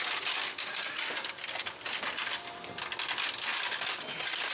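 Adhesive-backed, foil-faced heat insulation sheet crinkling and crackling as a gloved hand presses and works it into place, its backing half peeled. The crackle is dense, softens in the middle and picks up again near the end.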